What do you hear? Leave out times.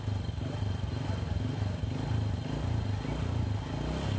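Honda Supra Fit's small single-cylinder four-stroke engine idling on the stand, its beat wavering a little as the idle and air-mixture screws of the freshly rebuilt carburettor are tuned.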